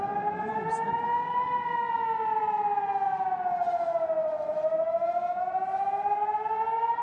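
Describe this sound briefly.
Civil-defence air-raid siren wailing, sounding a warning of incoming rockets.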